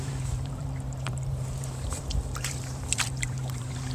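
Kayak paddling on calm canal water: scattered drips and small splashes from the paddle, over a steady low hum.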